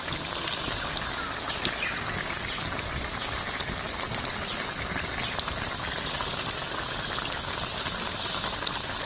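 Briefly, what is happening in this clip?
Fish curry simmering in a steel kadai over a wood fire on a clay stove: a faint, steady bubbling hiss with small pops scattered through it.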